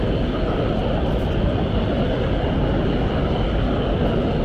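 Steady, even background din of a large indoor exhibition hall, with no distinct events.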